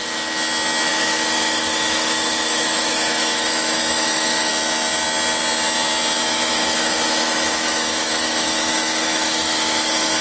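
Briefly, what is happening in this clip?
CONTEC Verticalis wall planer milling the surface off a wall: a steady power-tool run of motor and belt-drive whine with a harsh high grinding hiss.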